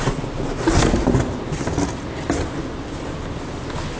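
Cardboard box flaps being pulled open and handled: scraping and rustling of cardboard, busiest about a second in, with another sharp knock at about two and a half seconds.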